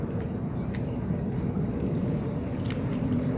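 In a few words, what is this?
wind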